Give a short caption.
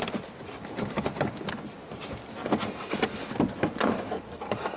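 Plastic trim tool prying at the push-pin retainers behind a plastic wheel well liner, with the liner being handled.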